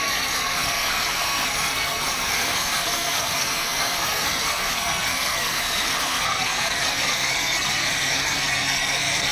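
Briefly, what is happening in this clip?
A sawmill's band saw runs steadily, its blade cutting lengthwise through a large log.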